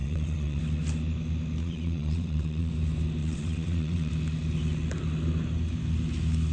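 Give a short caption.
A steady low hum of an engine running at an even pace, with faint light rustles over it.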